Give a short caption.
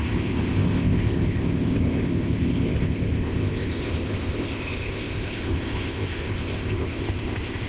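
Tank cars, an autorack and covered hoppers of a CSX mixed manifest freight train rolling past close by: the steel wheels on the rail make a steady, loud running noise that holds without a break.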